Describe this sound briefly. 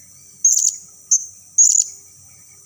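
Blue-crowned hanging parrot (serindit) lure calls.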